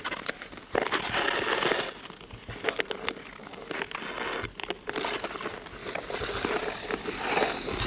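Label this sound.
ice skates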